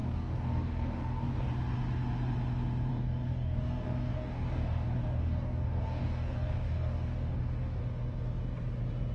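Kubota M7-153's 6.1-litre four-cylinder diesel engine running at a steady speed, a constant low drone with no change in revs.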